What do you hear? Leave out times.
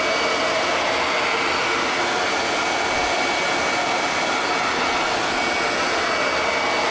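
Handheld hot-air dryer blowing steadily with a thin high whine over the rush of air, drying a freshly painted base coat.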